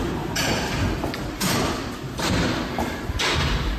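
Footsteps on hard solid-surface hallway flooring, four steps at an even walking pace of about one a second.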